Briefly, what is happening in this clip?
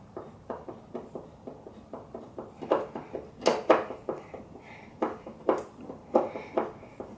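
Irregular light clicks and knocks of a hand tool working the screws that hold a Jeep Wrangler tail light, loosening them to take the light out, with a few sharper clicks now and then.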